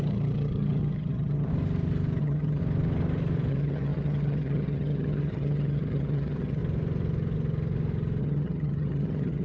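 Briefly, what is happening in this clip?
Outrigger fishing boat's (bangka) engine running steadily under way, a constant low drone.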